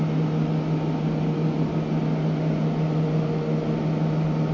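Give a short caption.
Steady machine hum at one constant low pitch, unchanging throughout.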